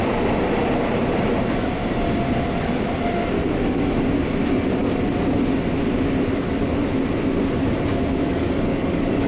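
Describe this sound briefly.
Seibu 6000 series 50-series aluminium-bodied train with unrenewed Hitachi GTO-VVVF traction, heard from inside the car while running: a steady rumble with a low, even hum and no marked rise or fall in pitch.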